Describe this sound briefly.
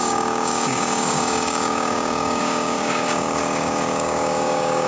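Air compressor running steadily with a steady hum, under the hiss of a gravity-feed spray gun spraying paint.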